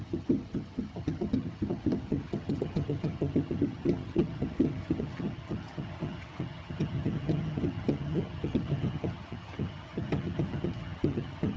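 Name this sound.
tool knocking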